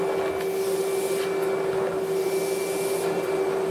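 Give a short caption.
Household vacuum cleaner running, a steady motor hum with a constant whine. A hiss swells and fades over and over as the floor nozzle is worked across a carpet.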